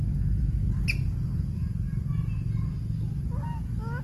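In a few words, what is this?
animal calls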